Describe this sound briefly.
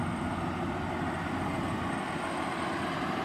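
Maxxi Bimo 102L rice combine harvester running steadily as it drives through a muddy paddy carrying a load of grain sacks.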